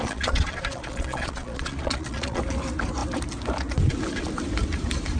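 Dry fallen leaves rustling and crackling as a pug runs through them, with a dull bump about four seconds in.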